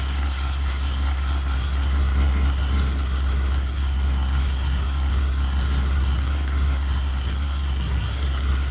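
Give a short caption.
Triumph Sprint GT 1050's three-cylinder engine idling steadily.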